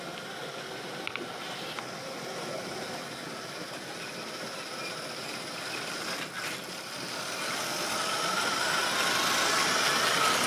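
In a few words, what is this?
model train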